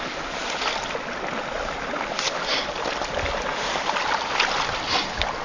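Small creek running, a steady rush of flowing water, with a few brief splashes and rustles as hands work in the shallow water.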